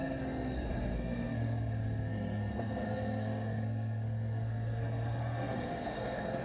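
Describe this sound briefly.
Porsche 911 GT3 R race car's flat-six engine heard from inside the cockpit.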